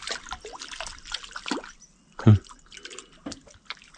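Water dripping and splashing as a red piranha is brought in on a handline, with many small sharp drips and crackles over the first two seconds. A single loud thump comes about two and a half seconds in, then scattered faint drips.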